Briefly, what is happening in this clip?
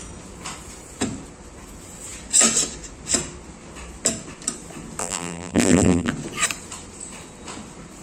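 Knife and aloe vera leaf knocking and tapping against a stainless-steel tray.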